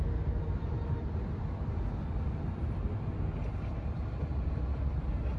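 Steady low rumble of a vehicle driving along a road, road and engine noise heard from inside the cabin.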